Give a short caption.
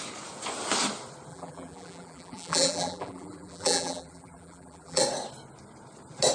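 Kitchen knife dicing soft shaggy ink cap mushrooms on a ceramic plate.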